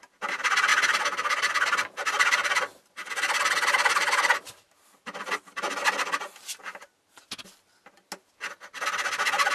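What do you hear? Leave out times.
Handsaw cutting cross kerfs into a walnut handle blank: runs of rasping saw strokes that stop and start again several times.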